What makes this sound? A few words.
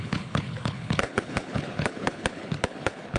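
firework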